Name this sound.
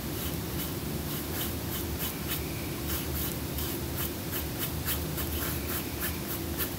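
paintbrush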